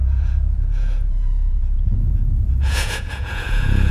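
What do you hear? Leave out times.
Short breathy puffs over a steady deep low rumble.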